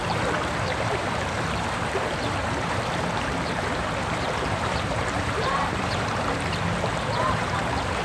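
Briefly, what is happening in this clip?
Shallow river rapids: water running steadily over rocks, an even rushing and babbling.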